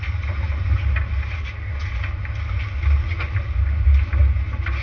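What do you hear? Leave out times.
Low, uneven rumble aboard a sport-fishing boat at sea, with a few faint clicks and knocks.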